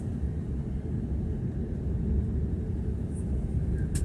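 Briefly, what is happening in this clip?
Steady low rumble of an airliner's jet engines and airframe heard inside the cabin while the plane taxis.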